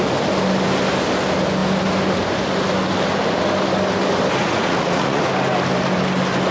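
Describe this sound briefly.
Rushing surf and wind noise over the steady low drone of a boat's outboard motor running under way through choppy water.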